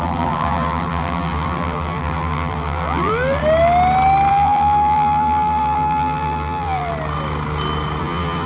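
Fire engine siren winding up about three seconds in, holding one steady wail for a few seconds, then winding down, and starting to rise again at the end. Underneath runs a steady low engine drone.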